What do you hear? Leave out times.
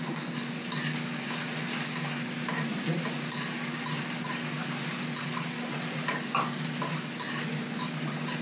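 Chopped garlic sizzling in hot oil in a steel wok, with a metal spatula scraping and clicking against the pan as it is stirred.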